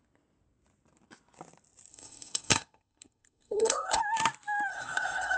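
Plastic blister packaging and card backing of a toy being pulled and torn open by hand, crinkling and crackling, with one sharp snap about two and a half seconds in. For the last two seconds a voice hums a long note, gliding up and then holding it, over more crinkling.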